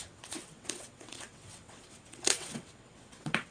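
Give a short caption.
Fluffy slime being kneaded and stretched by hand, giving irregular sticky pops and crackles as it is folded and pulled.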